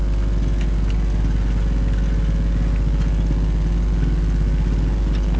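Honda trials motorcycle engine running steadily at low revs, with a fast, even pulse.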